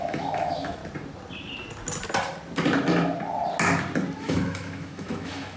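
Mice moving in and around a clear plastic jar trap: scattered taps and clicks against the plastic, the sharpest at the start and about three and a half seconds in. A bird coos softly in the background a couple of times.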